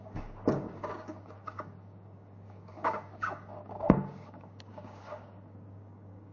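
Handling noise from a new Bridgestone Battlax BT39SS mini scooter tyre being turned and moved about: a few short knocks and rubbing rustles, the loudest a little past halfway, over a steady low hum.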